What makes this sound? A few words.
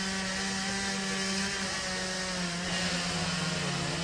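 chainsaw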